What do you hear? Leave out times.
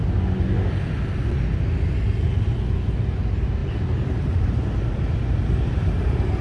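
Street traffic: the steady engine noise of cars and motorbikes running by on a busy road.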